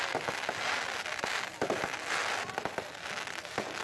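Fireworks going off: many sharp bangs and cracks at irregular intervals over a continuous crackling hiss.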